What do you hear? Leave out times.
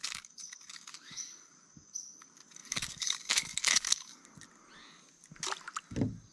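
Handling noise from the caught fish and the propeller lure's treble hooks: scattered rustles, knocks and light metallic clicks.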